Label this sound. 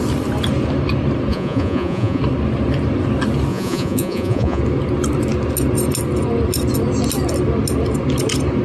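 chopsticks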